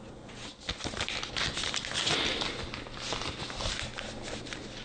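A sheet of paper being handled and crumpled, with irregular crinkling starting about half a second in and going on until near the end.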